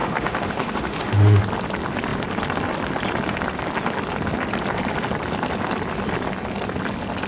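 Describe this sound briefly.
Food bubbling and sizzling on a burner: a steady, dense crackle of small pops and fizz.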